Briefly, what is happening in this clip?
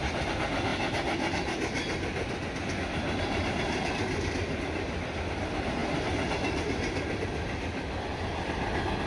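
Freight cars of a long mixed freight train, mostly covered hoppers, rolling past at speed.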